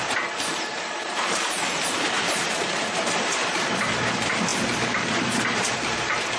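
Apple bagging machine running: a NEWTEC weigher and Automated Packaging Systems SPrint Revolution bagger filling plastic pouch bags, a continuous clatter of apples dropping into bags and plastic rustling, with frequent sharp clicks and knocks over a low machine hum.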